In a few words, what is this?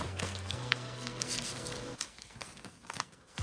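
tissue paper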